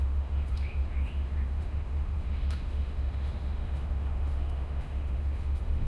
Weiwuying Metropolitan Park, Kaohsiung City - in the Park
Sparrows, Sitting in the Park, Birds singing, Traffic Sound